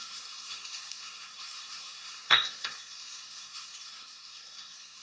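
Msemen frying in oil in a nonstick pan, with a steady faint sizzle. There is a sharp knock about two seconds in and a lighter one just after.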